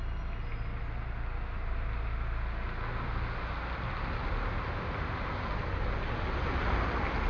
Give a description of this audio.
Tuesday March 17 2020. Walking in San Salvario district in the evening, including discard of plastic waste, one week after emergency disposition due to the epidemic of COVID19. Start at 8:55 p.m. end at 9:01 p.m. duration of recording 26'16'', The entire path is associated with a synchronized GPS track recorded in the (kml, gpx, kmz) files downloadable here: